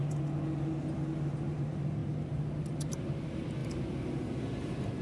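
An engine running steadily, a continuous low hum, with a few faint light clicks about three seconds in and again near the end.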